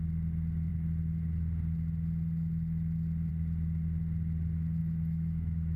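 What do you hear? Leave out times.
Piper PA-28-161 Warrior III's four-cylinder Lycoming O-320 engine and propeller droning steadily, heard inside the cabin.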